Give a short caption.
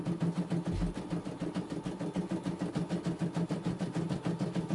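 CNY E900 computerised embroidery machine stitching on a test run.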